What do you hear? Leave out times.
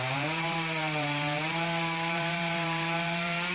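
Small top-handle two-stroke chainsaw cutting into a wood block.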